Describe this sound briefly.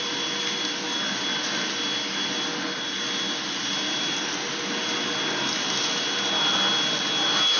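Cecotec Conga Popstar 4070 H2O cordless handheld vacuum running without its nozzle, with a steady high whine, sucking up birdseed, instant coffee and chunks of textured soy.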